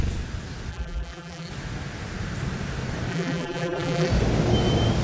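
A car passing on the street: a low rumble that swells to a peak about three and a half to four and a half seconds in and then fades. A short sharp thump comes right at the start.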